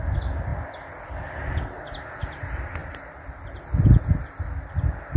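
A steady high-pitched insect trill with a few faint short chirps, over gusty wind rumbling on the microphone. The wind buffets hardest about four seconds in, and the trill cuts off near the end.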